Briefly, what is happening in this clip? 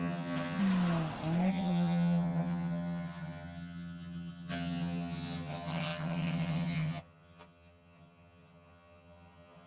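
Rally car engine running hard as the car passes.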